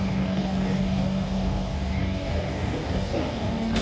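Kawasaki C151 MRT train, heard from inside: a steady low rumble with a steady hum that stops about halfway through, and a few short sharp hissing clicks near the end.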